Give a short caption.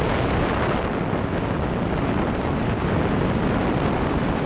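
Steady wind rushing over the microphone of a Yamaha R1 sport bike riding at speed, with the bike's inline-four engine running underneath as a faint, steady tone.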